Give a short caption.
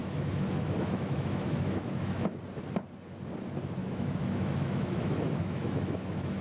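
Wind buffeting the microphone: a loud, steady rushing rumble, with a few faint thuds of distant fireworks bursting.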